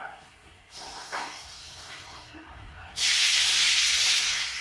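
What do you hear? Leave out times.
Pressure hissing out at a tyre retreading curing mould.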